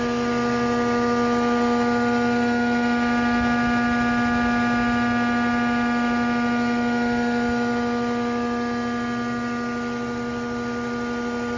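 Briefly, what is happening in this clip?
Aderna 30 jointer-planer with its 30 cm two-knife cutterhead running freely at full speed after start-up, no wood being fed: a steady machine hum with a whine above it, swelling slightly in loudness now and then.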